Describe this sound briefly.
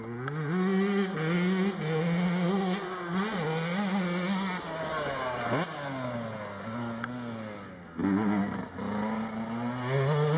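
Yamaha YZ125 two-stroke motocross bike revving hard and backing off again and again as the rider works the throttle over jumps and through turns. The engine pitch climbs and drops many times, and the sound grows and fades as the bike comes near and moves away.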